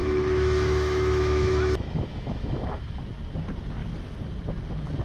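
A small boat's engine running steadily with a hum, which cuts off abruptly about one and a half seconds in. After the cut comes wind buffeting the microphone with splashing water.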